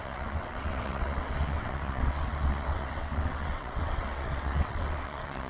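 A steady low rumbling background noise, with no clear pitch or rhythm, that rises and falls a little in loudness.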